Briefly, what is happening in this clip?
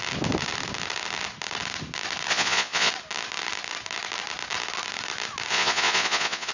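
Ground fountain fireworks burning and throwing out sparks.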